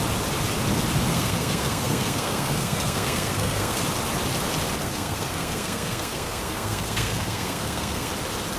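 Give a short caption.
Steady rain falling on surfaces, an even hiss throughout.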